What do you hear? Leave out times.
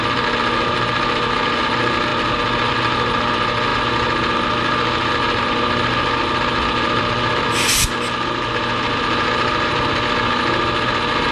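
Vertical milling machine running steadily, its spindle turning a carbide tool that cuts a V groove along an aluminum bar. A few sharp clicks or knocks break in.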